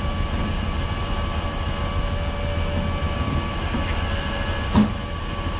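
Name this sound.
tow truck winch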